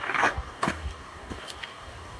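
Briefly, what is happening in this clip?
Scattered faint clicks and knocks as a wrench and rag are handled at a tractor loader's hydraulic couplers.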